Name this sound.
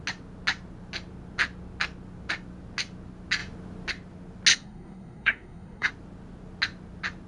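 budgie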